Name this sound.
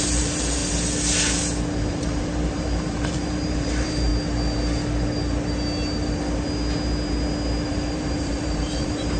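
machine hum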